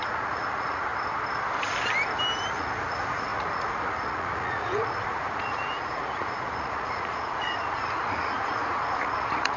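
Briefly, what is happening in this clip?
Steady outdoor night ambience: an even rushing noise with a few faint short chirps and small clicks scattered through it.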